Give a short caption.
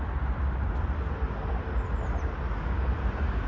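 Steady low rumble of distant city traffic, without a break.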